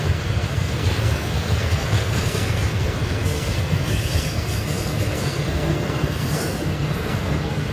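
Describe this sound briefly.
Double-stack intermodal well cars rolling past: a steady, loud low rumble and rattle of steel wheels on rail, with a few brief high wheel squeals.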